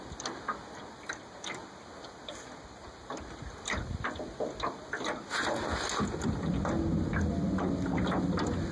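Small waves lapping at the water's edge, making irregular light ticks and clicks. About five and a half seconds in, a steady low hum comes in under them.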